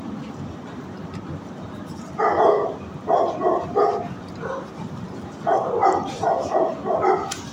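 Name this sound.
dog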